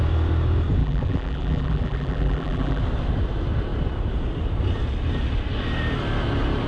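Honda CG Titan 160's single-cylinder engine running on the move, with wind and road noise on the camera microphone. The strong steady engine note falls away about a second in and the sound turns rougher and less even.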